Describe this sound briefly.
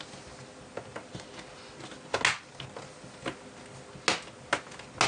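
Plastic clips of a laptop's base cover snapping into place as the cover is pressed down around its edges: a series of sharp, irregularly spaced clicks.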